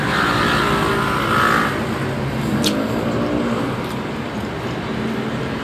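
Motor vehicle traffic: a vehicle passing by over a steady hum of road noise, with a few faint clicks.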